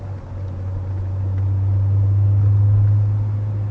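Low, steady hum of a car's engine and road noise heard from inside the cabin, growing louder over the first three seconds.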